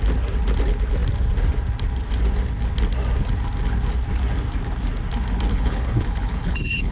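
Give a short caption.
Wind rushing over the microphone and road noise from a road bicycle being ridden, a steady low rumble throughout.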